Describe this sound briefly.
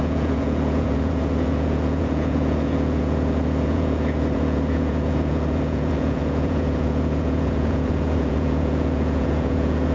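Aircraft engine drone heard inside the cabin in flight, steady and loud with a layered hum.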